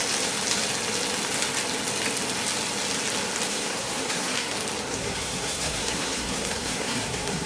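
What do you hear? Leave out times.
Chopped okra sizzling steadily as it fries in hot coconut oil in a pan.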